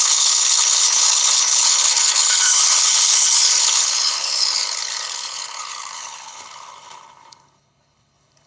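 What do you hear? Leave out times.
Craftsman circular saw mounted as a chop saw, its motor running steadily while the toothed blade cuts a stick of wood.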